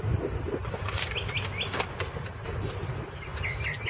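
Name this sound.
connector clips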